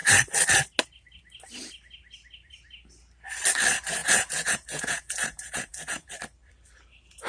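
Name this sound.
hand saw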